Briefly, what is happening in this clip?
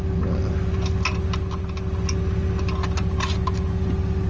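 Tow truck engine idling steadily, with scattered metallic clinks and rattles of a steel chain being hooked onto the wheel-lift claw.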